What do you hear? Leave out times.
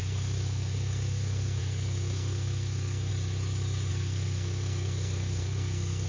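2013 Volkswagen Jetta's 2.0-litre four-cylinder engine idling just after starting.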